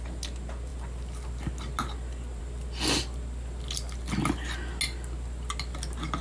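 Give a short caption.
Close-up eating sounds: chewing a bite of tamale with egg, while a metal fork clicks and scrapes on a ceramic plate as the next bite is cut. There are several sharp fork clinks.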